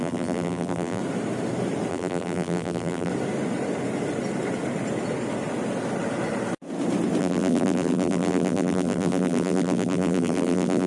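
Tea factory machinery running steadily: conveyor belts carrying dried black tea toward the grading and sorting machines. There is a brief break about six and a half seconds in, after which the noise is slightly louder.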